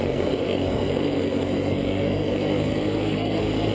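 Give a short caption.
Racing go-kart engine heard onboard during a dirt-track heat race, running hard at high revs, its pitch rising and falling gently as the throttle changes.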